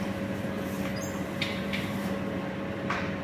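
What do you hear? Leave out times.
A steady machine hum with several constant tones and a hiss on top.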